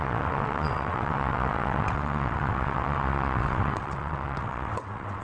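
Tennis balls struck by rackets in a rally: a few sharp pops, about two seconds in and again near the end, over a steady rushing background noise.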